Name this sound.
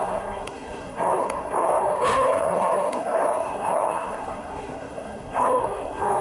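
dog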